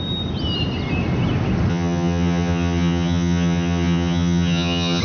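Steady outdoor ambience: a wind-like rush that swells gently in the first seconds, with a few faint thin high whistles near the start and again in the second half.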